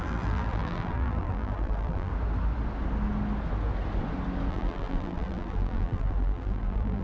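Steady road traffic on a busy multi-lane street: cars and trucks running past, with a constant low rumble and faint engine hum.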